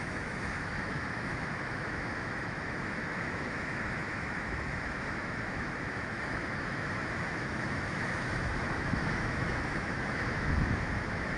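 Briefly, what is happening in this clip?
Rough sea surf breaking and washing over rocks, a steady roar of water with wind on the microphone.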